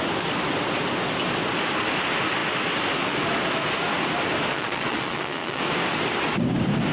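A heavy downpour of rain and hail pelts a tiled yard in a dense, steady hiss. Near the end there is a brief, louder low rumble.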